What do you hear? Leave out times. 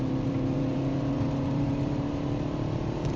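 Seat Ibiza SC's engine heard from inside the cabin while driving.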